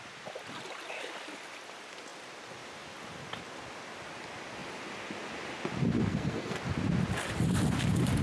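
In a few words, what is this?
wind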